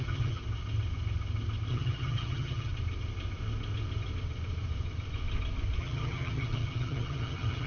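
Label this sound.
dumper engine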